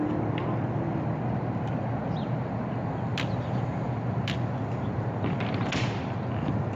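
Nails being driven into plywood roof sheathing: a few sharp knocks, the three clearest in the second half about a second apart, over steady outdoor background noise, with a short low hum at the very start.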